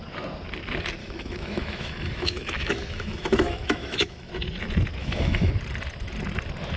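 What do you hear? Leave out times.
Bicycle riding over gravel and rough dirt: tyres crunching and rumbling, with sharp knocks and rattles from the bike over bumps. Wind buffets the microphone throughout.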